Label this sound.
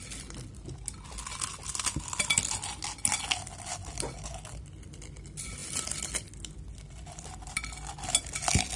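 potato chips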